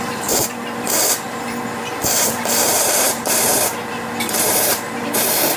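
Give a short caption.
Electric arc welding on a steel frame.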